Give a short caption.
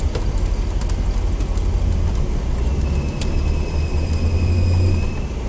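Pontiac Trans Am KITT replica's engine running on the move, heard inside the cabin, its rumble swelling and easing with the throttle, with a few sharp clicks.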